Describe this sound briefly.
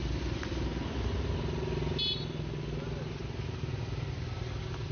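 Motorcycle engine running close by, a steady low rumble.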